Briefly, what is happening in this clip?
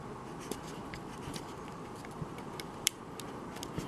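Small clicks and short scrapes of plastic parts being handled: a flat ribbon cable being worked against its circuit-board connector and the plastic clock case, scattered and irregular.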